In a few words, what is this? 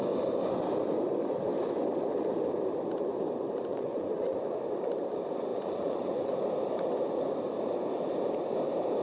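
ocean waves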